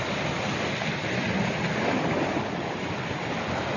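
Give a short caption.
Sea waves washing and breaking against shoreline rocks.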